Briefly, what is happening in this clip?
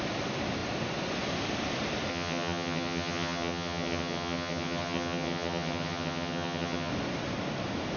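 Heavy ocean surf breaking and washing over jagged rocks.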